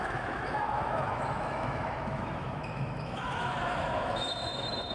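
Indoor basketball game: a ball bouncing on the hardwood court and players' voices calling out, echoing in a large gym. A thin, high, steady tone comes in near the end.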